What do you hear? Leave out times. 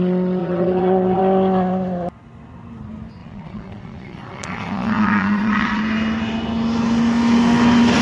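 Two rally cars go by at speed, one after the other.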